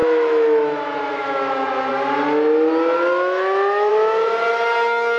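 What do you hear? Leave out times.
ACA P-50 rotating electromechanical siren sounding the full attack (wail) signal, very loud.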